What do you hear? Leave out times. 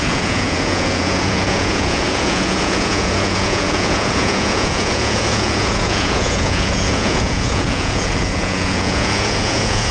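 Paramotor's engine and propeller running steadily in flight at a constant drone, with rushing air.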